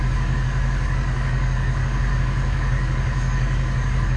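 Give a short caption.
1996 bucket truck's engine idling steadily, its level and pitch unchanging throughout.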